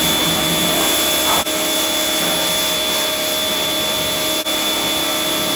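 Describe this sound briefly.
Bosch Aquatak 125 electric pressure washer running, its pump and motor giving a steady drone under the hiss of the high-pressure spray hitting the car body.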